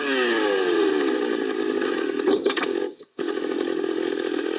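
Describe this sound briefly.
Echo CS-440 EVL two-stroke chainsaw running while cutting wood.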